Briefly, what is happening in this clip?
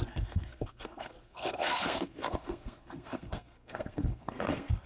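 Cardboard shipping case being cut and opened by hand: scraping and rustling of the cardboard flaps and packing tape.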